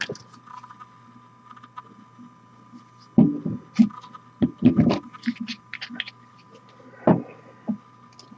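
Scattered sharp clicks and knocks of painting supplies being handled on a hobby desk, the loudest about three and seven seconds in, over a faint steady hum.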